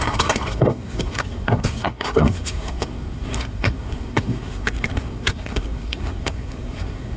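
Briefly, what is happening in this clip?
Handling sounds from making crepes on an electric crepe maker: irregular knocks and taps as the pan and crepes are handled.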